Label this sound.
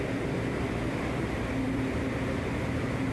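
subway train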